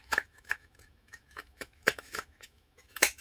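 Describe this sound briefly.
Thin laser-cut plywood pieces being fitted together by hand into a small box: irregular small clicks, taps and scraping as wooden tabs slot and rub into each other.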